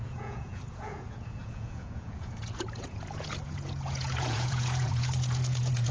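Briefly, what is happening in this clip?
Dog splashing in a shallow plastic wading pool, biting at water running from a garden hose.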